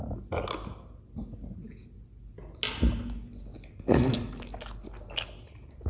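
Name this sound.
eating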